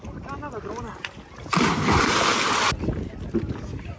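A person jumping off a rubber dinghy into the sea: a loud splash as his body hits the water about halfway through, lasting about a second.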